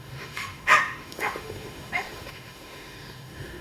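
A dog barking: three short barks in the first half, the first the loudest.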